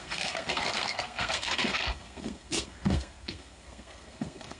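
Wrapping paper crinkling and tearing for about two seconds as a present is unwrapped. A few soft knocks follow, with a low thud about three seconds in.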